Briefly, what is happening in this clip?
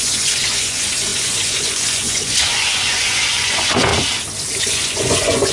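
Kitchen tap running water into a stainless-steel sink while a pan and dishes are washed, with frequent short clinks and knocks of the cookware.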